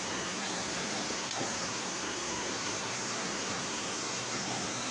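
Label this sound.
stream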